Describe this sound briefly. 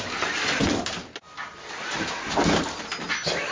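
Electric slot cars whirring around a plastic toy race track, with irregular clattering knocks as dogs chase them and scramble over the track.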